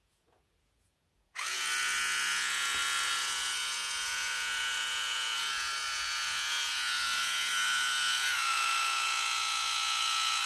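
DM Dentodent Active Young electric toothbrush switched on, its motor running with a steady buzz for about nine seconds. The pitch shifts slightly near the end, then the motor is switched off and stops abruptly.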